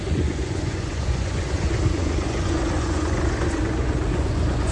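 A car engine running at a steady idle, under a low rumble.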